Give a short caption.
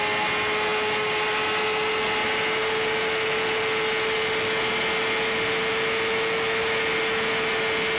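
2010 BMW S1000RR's inline-four engine held at full throttle high in the rev range near top speed.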